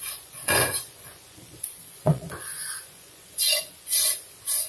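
A spatula knocking and scraping in a nonstick frying pan while roasted powder is stirred and scraped out. There is a sharp knock about a second in, a duller knock near the middle, and then three short scrapes about half a second apart near the end.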